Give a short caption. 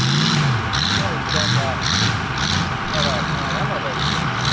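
A vehicle engine idling.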